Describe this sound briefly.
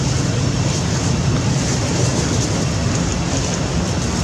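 Steady outdoor background noise: a continuous low rumble with hiss above it, unchanging throughout.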